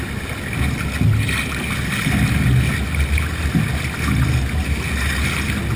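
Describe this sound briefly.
Water washing softly along the hull of a Beneteau sailing yacht under sail in light wind, with a steady low wind rumble on the microphone.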